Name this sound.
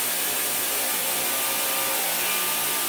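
belt grinder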